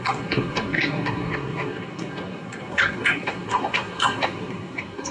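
A person chewing a mouthful of coconut curry and black rice close to the microphone: irregular wet mouth clicks and smacks, several a second.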